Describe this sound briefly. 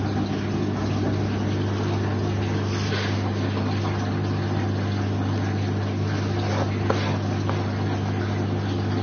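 Water swishing in the drum of an LG Direct Drive front-loading washing machine.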